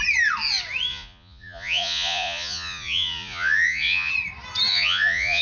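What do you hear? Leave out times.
Several birds singing at once: overlapping whistled notes that rise and fall in pitch.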